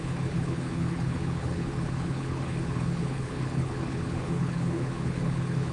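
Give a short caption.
Steady hum of an airliner cockpit with the aircraft powered: equipment and ventilation fans giving an even hiss over a low, multi-toned drone that does not change.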